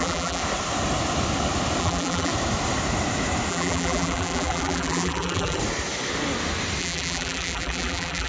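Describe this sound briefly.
Waterfall and raging river: a loud, steady rush of fast-flowing white water.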